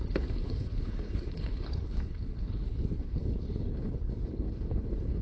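Wind buffeting the camera microphone with steady tyre rumble from a mountain bike running down a dirt forest trail, and a few sharp clicks near the start.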